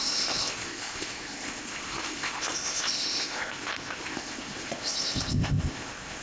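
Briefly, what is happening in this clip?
Claw hammer knocking wooden stakes into the ground around a stone fire pit.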